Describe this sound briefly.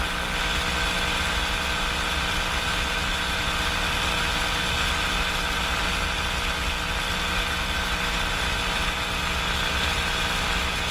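Kolb FireFly ultralight's engine and propeller running at a steady, unchanging pitch in flight: a constant loud drone.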